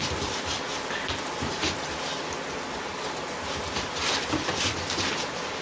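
Small dog playing rough with a kitten, making short, irregular little vocal sounds, mixed with scuffling and light knocks from the tussle on the rug.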